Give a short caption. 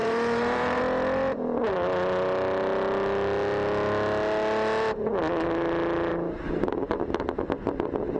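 Ford Mustang 3.7-litre V6 with the mufflers deleted, exhaust through 5-inch tips, accelerating hard.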